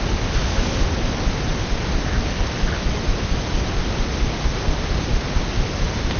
Ambience - dawn atmosphere - air - light wind - south France - provence - far village - no insects
Quiet evening atmosphere recorded in the mountains in south of France.
Some wind a bell of a village nearby.
ambiance, dawn, evening, field-recording, mountain, soundscape, village, white-noise, wind